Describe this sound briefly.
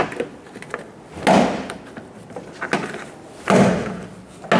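Plastic retaining clips of a Chevrolet Silverado tailgate molding snapping loose one after another as the molding is pried up with a trim tool.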